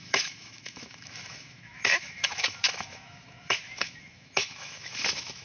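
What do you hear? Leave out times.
Small hand-forged axe chopping through coconut palm frond stalks.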